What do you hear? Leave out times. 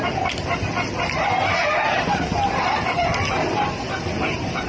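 Chickens clucking in the background in short, wavering calls, with a few light taps and clicks of dishes being handled.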